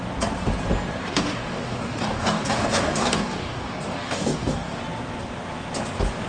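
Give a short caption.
Steady arcade din with scattered clicks and knocks and a couple of low thuds, as a claw machine's claw is moved over the prizes.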